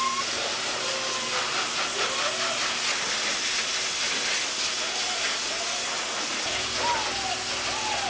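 Hose-fed pet grooming dryer blowing air in a steady hiss, while a Boerboel puppy whines in short rising and falling whimpers now and then, more often near the end.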